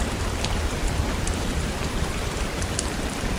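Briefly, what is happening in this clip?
Steady rain falling, with scattered individual drops ticking.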